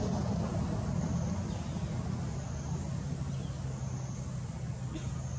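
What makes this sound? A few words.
vehicle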